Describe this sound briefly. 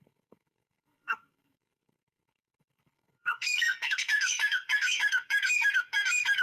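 Grey francolin (teetar) calling: two short single notes.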